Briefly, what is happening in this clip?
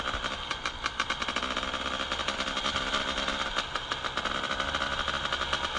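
Dirt bike engine being ridden over a rough track, its revs rising and falling as the throttle opens and closes.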